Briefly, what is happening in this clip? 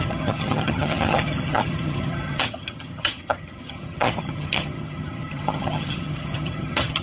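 Machete chopping thin dry wooden sticks into short lengths: about a dozen sharp chops at an irregular pace.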